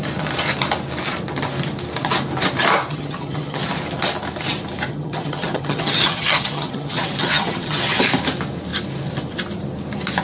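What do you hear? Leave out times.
Cardboard chocolate box being opened by hand, its flaps and contents rustling and clicking irregularly.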